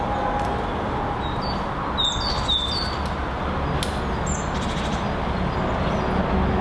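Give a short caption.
Small birds chirping: quick runs of three to five short high notes, repeated in several bursts with gaps between them, over a steady low background rush.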